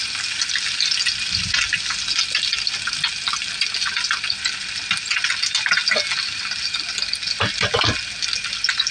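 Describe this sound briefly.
An egg frying in oil in a small nonstick pan on a portable gas stove, crackling and sizzling.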